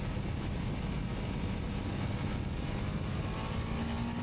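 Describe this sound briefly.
BMW G310R motorcycle's single-cylinder engine running under way beneath a heavy rumbling noise.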